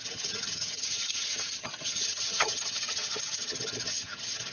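Hand sanding a worn wooden bench seat with a folded sheet of 220-grit sandpaper: light back-and-forth rubbing strokes, a scratchy hiss that pauses briefly about two seconds in and again near the end. The light pass only scuffs the surface without cutting through the original stain.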